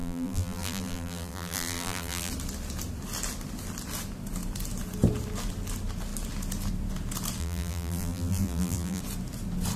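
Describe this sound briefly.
Clear plastic wrapping crinkling and a small cardboard box being handled, with scattered irregular clicks and taps.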